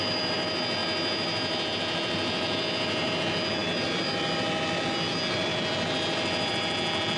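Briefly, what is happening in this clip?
Helicopter in flight heard from inside the cabin: a loud, steady drone of engine and rotor, with several high whining tones held level throughout.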